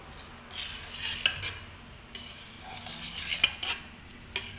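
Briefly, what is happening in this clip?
Knife blade scraping and cutting through a set colostrum milk cake in a metal pot, scraping against the pot in several short strokes, with a couple of sharp clinks of metal on metal.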